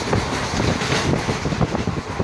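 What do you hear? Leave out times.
Passenger express coaches running at speed: steady wheel-on-rail rumble with a continuous clickety-clack of wheels over rail joints, heard through an open coach window or door.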